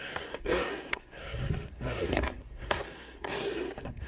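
A mountain biker breathing hard in rapid, repeated breaths while riding, with a few sharp clicks and knocks from the bike.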